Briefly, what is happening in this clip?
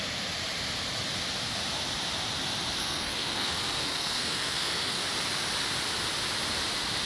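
Waterfall pouring, a steady dense rush of water.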